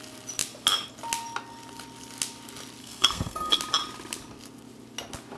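Irregular metallic clinks and knocks, like cutlery and dishes, several leaving short ringing tones, with a brief low rumble around the middle.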